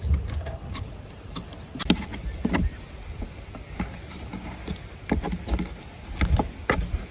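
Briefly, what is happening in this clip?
Knife cutting and scraping meat off a sheep's jawbone over a wooden cutting board: irregular clicks and scrapes of the blade against bone, with a few dull knocks.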